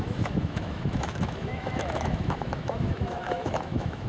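Horse's hooves beating on grass turf as it moves around the dressage arena, a run of short, irregular thuds.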